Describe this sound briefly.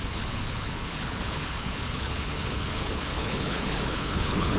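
Road traffic heard from the roadside: a steady engine and tyre rumble as cars go by.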